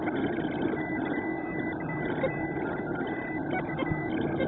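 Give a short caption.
Ender 3D printer printing: its stepper motors whine in short tones that keep breaking off and changing as the print head and bed move, over a steady whir.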